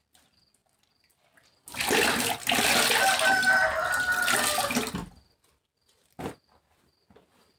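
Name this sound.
water splashing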